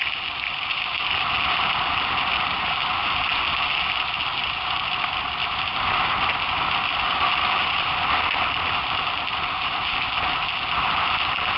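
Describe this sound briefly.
Mountain bikes rolling along a dirt and gravel track, picked up by a helmet-mounted camera.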